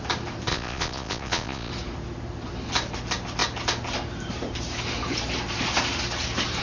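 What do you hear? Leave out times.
Small plastic trigger spray bottle worked by hand: a scattered series of light plastic clicks as the nozzle is twisted and the trigger tried.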